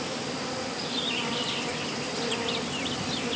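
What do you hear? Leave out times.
Insects buzzing with a steady high whine, with short bird chirps scattered through.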